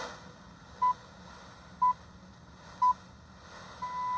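The BBC World Service Greenwich time signal ('the pips') played through a portable shortwave radio's speaker: four short high beeps one second apart, then a longer final pip about four seconds in that marks the top of the hour. A steady shortwave hiss runs underneath.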